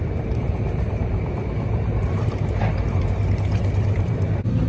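A motor running steadily with a low hum, with faint water splashing over it.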